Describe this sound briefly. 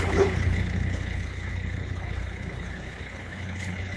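A vehicle engine running steadily at low revs, with a few sharp metallic knocks.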